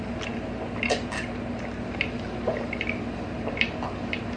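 People drinking calamansi juice from glass mugs: soft swallows and a few faint clicks, over a steady low hum.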